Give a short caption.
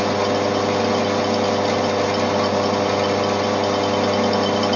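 Milling machine spindle and drive motor running steadily with no cutting load while it spins an edge finder, giving a constant hum with a faint high whine above it.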